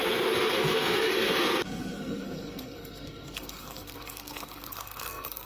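A kettle heating water with a steady, loud hiss, cut off suddenly about one and a half seconds in. Then hot water being poured from the kettle into a mug over a tea bag, a quieter splashing fill that slowly fades.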